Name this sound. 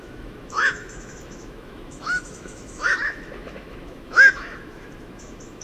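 night heron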